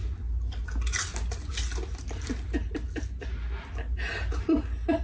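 Coated popcorn being chewed in small crunches, with snack bags rustling as hands reach in; two short, louder sounds near the end.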